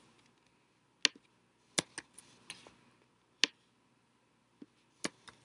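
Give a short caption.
Typing on a computer keyboard: quick runs of keystrokes in short bursts with pauses between them.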